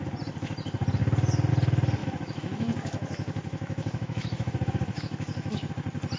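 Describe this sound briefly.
Small engine, like a motorcycle's, running at low speed throughout.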